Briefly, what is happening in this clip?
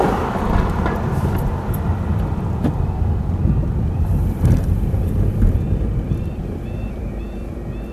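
A car being driven slowly, heard from inside the cabin.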